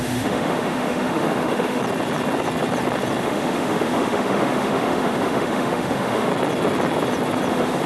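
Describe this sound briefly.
Military helicopter in flight, its engines and rotor heard from inside the cabin: a continuous drone with a constant low hum.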